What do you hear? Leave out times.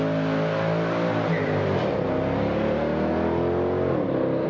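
Several different cars' engines and exhausts accelerating hard through a concrete road tunnel, one after another, each note climbing and falling back at the gear changes.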